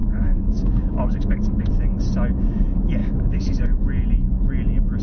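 Steady cabin drone of a Porsche 718 Cayman GT4 on the move: its mid-mounted, naturally aspirated 4.0-litre flat-six running just behind the seats, mixed with road and tyre noise. A man's voice talks over it at times.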